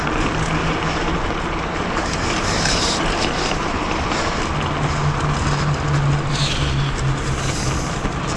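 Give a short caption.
BMX bike rolling over paved ground: steady noise of the tyres and wind on the chest-mounted camera's microphone, with scattered clicks and rattles from the bike.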